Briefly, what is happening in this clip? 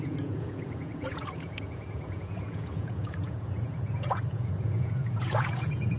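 Small plastic model-kit parts being handled.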